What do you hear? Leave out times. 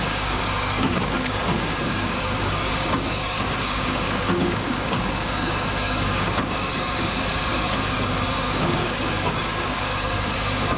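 Hakkipilke 1x37 firewood processor running steadily while a log is sawn and split into firewood.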